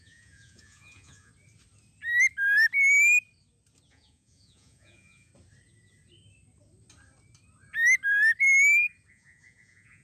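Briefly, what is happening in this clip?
Female white-rumped shama calling.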